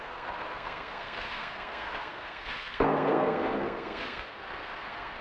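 Fish-processing factory machinery running: a dense, noisy rush that jumps suddenly louder about three seconds in and then slowly eases off.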